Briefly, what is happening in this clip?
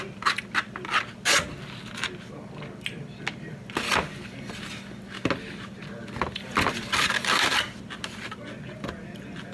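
Eating salad from a styrofoam clamshell: a plastic fork scraping and tapping in the foam container and crunching bites of salad, heard as a string of short clicks and crunches.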